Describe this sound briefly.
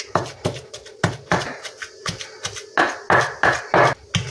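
Wooden pestle pounding a shredded-chicken kabab mixture in a stone mortar.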